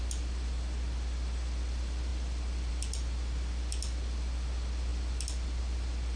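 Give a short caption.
Computer mouse clicking: one click.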